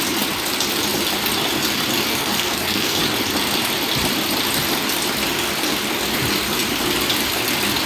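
Steady hiss of a lit gas stove burner heating a kadai, even throughout with a few faint clicks.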